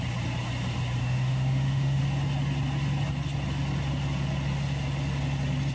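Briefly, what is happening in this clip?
Borewell drilling rig running.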